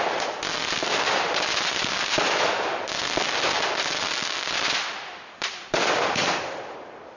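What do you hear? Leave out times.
Brightsky 'Full Force' firework, a multi-shot barrage, firing.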